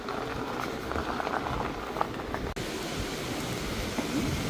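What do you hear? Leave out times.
Bicycle riding over a rough dirt track, with irregular crackling and rattling from the tyres on loose ground.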